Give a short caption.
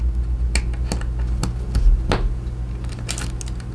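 Irregular small clicks and taps of fingers handling and pressing the ear speaker assembly into place on an iPhone X replacement screen.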